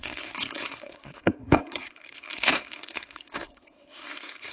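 Clear plastic packaging crinkling and rustling as it is handled and opened, with a few sharp clicks in between.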